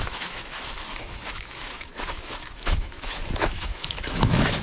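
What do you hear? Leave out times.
Irregular footsteps of a runner moving over forest ground, recorded close up by a head-mounted camera.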